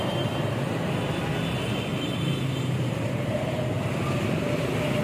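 Road traffic close by: a container truck, buses and motorcycles running past, with a steady low engine rumble.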